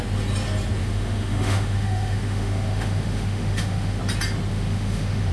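Steady low hum of a restaurant kitchen's ventilation, with a few light clicks and clinks of utensils on steel bowls.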